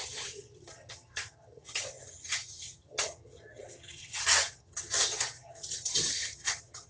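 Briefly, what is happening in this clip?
Irregular rustling and crinkling noises, as of things being handled and moved about, in bursts of different lengths over a steady low hum.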